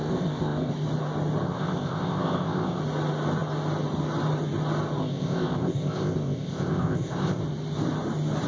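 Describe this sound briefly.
Automatic car wash heard from inside the car's cabin: water and foam spraying and pelting the windshield and body over a steady low hum.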